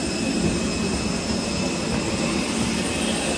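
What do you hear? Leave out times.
Jet aircraft turbine running steadily: a continuous whine of high tones over a low roar.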